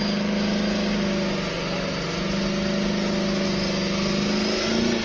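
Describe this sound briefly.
Turbocharged V8 in a Volvo 142 held at steady revs through a burnout, with the rear tyres spinning.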